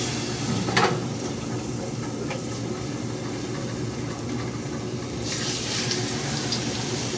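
Food frying in oil in a pan, a steady faint sizzle, with a brief knock about half a second in.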